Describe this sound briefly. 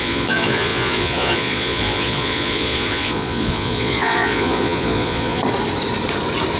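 Meat curry cooking in an aluminium pot with a steady sizzling hiss. A long metal ladle stirs it and knocks against the pot several times.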